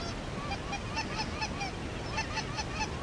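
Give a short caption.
A large flock of geese calling, a continuous chorus of many short overlapping honks and yelps.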